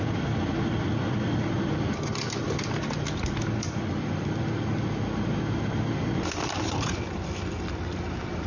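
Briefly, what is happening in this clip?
Steady low machine hum, with scattered clicks and knocks as vending-machine pickup flaps are pushed open and goods are taken out.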